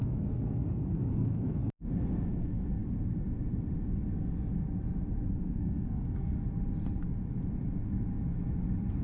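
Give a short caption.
Steady, deep roar of jet engines and airflow heard inside the cabin of an Airbus A340-600, its Rolls-Royce Trent 500 engines running in flight.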